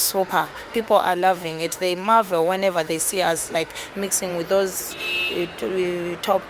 Main Street Office Block, Bulawayo, Zimbabwe - Hope above Bulawayo
Hope Ranganayi tells of her stories as a woman filmmaker who is wheelchair bound. The conversation took place on a balcony of an office block above Bulawayo where Hope is working as a graphic designer.